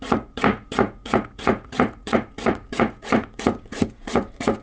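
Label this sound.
knife slicing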